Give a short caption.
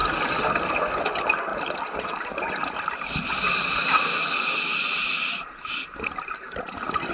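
Underwater sound on a scuba dive.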